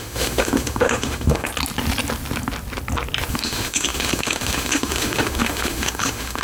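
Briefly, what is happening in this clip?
Close-miked chewing and biting of soft, chewy Korean rice cake (tteok) with ice cream: a steady run of small, sticky mouth clicks.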